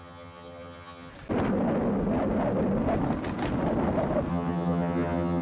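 Loud wind buffeting on the camera microphone as the camera moves along the promenade, a rough, rumbling noise that starts abruptly about one and a half seconds in and cuts off sharply at the end. Before it there is only faint outdoor ambience.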